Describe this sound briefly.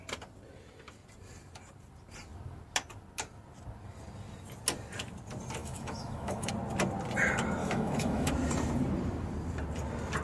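Scattered metal clinks and taps from hand tools and press fixtures being handled and set on the ball joint press frame.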